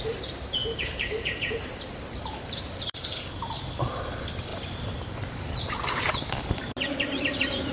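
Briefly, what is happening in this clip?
Short bird chirps over a steady high insect whine.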